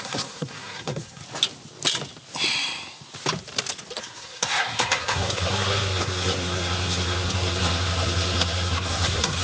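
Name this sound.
UTV engine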